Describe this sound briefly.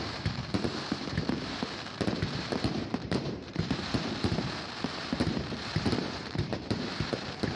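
Aerial fireworks bursting overhead: a dense, unbroken run of sharp cracks and bangs with hardly a gap between them.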